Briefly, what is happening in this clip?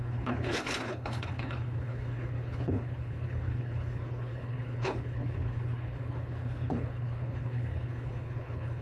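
Kitchen utensils and dishes clicking and knocking now and then over a steady low hum.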